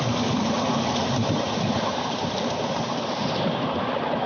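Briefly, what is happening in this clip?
Ride-on miniature live-steam train under way, with the steady running noise of the cars rolling along the track.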